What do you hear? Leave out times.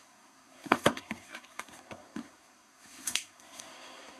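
DVD box sets being handled and set down, a scattered series of knocks and clicks with some rustling.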